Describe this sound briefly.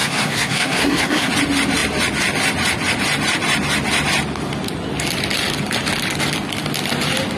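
Aquarium air-stone bubbles and water.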